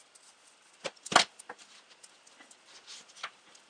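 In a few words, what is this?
electrical tape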